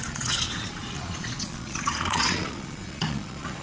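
Warm milk pouring quietly from a steel pan into a plastic tub, dying down to faint drips.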